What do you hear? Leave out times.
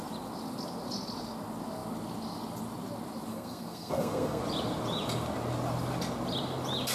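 Small-town street ambience: a steady low hum with a few faint bird chirps.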